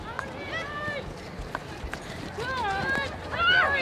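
Field hockey players shouting and calling to each other on the pitch, in high voices, loudest near the end. A sharp click of a stick striking the ball comes in between.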